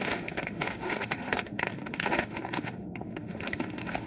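Plastic snack packet crinkling and tearing as it is pulled open by hand, in quick irregular crackles.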